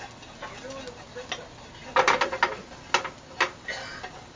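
Chopsticks scraping and tapping against a frying pan while stirring chopped onion and garlic. The result is a run of irregular clicks and knocks, busiest about two seconds in.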